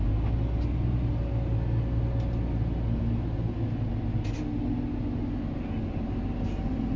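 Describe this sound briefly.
Cat 988H wheel loader's diesel engine and drivetrain heard from inside the cab: a loud, steady rumble whose note rises and falls slightly as the machine moves, with a few short clicks.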